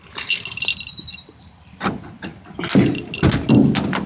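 Keys jingling in the first second, then a run of knocks and clunks from about two seconds in as a pickup truck's door handle and latch are worked to open the door.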